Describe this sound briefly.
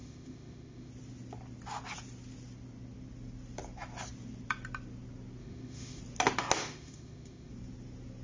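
Small plastic and metal remote-control key fobs: sharp button clicks, including a quick run of about eight clicks, as the buttons are pressed to program a copy remote from an original gate remote. Between them come a few longer rustling handling noises as the fobs are shifted and picked up.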